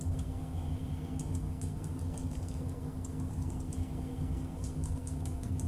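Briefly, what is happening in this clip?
Typing on a computer keyboard: irregular runs of quick key clicks with short pauses, as a web search is typed in.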